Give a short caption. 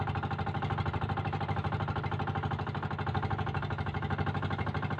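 Engine of a motorized outrigger fishing boat (bangka) running steadily under way at trolling speed, with a fast, even knocking beat.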